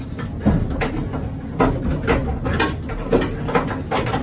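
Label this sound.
metal parts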